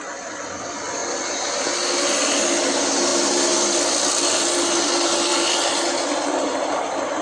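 Large-scale model diesel locomotive and freight cars rolling past close by: the whir of the locomotive's electric motors and gears with the wheels rolling on the rails, under a steady hum. It grows louder over the first few seconds as the engine comes up and passes.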